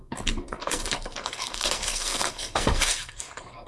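Plastic shrink-wrap being torn and crinkled off a cardboard hobby box: a dense run of sharp crackles and rustles that thins out near the end.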